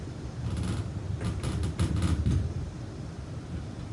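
Handling noise from hands working a paint tube on paper: a run of light clicks and taps, ending in a louder soft thump about two and a half seconds in.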